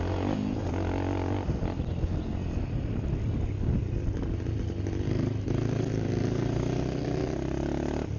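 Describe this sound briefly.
Onboard sound of a scrambles motorcycle at race pace: its engine revs climb and drop over and over as the rider works the throttle round the track.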